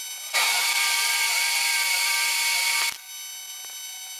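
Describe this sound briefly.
AC TIG welding arc on aluminum from an HTP Invertig 221, buzzing steadily in long runs. It stops and starts again several times.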